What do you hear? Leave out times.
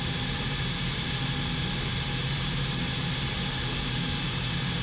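CZAW SportCruiser light aircraft's Rotax 912 four-cylinder engine and propeller droning steadily in level cruise.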